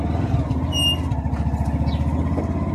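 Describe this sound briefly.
Motor vehicle engine running steadily.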